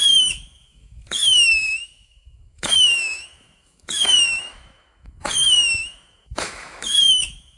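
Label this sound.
firework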